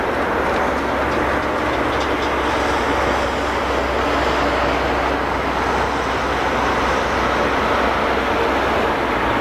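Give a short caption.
Boeing 777-200ER's two jet engines running at taxi power as the airliner turns onto the runway: a steady, even noise over a low rumble.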